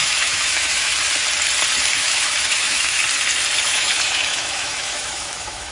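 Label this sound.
frying food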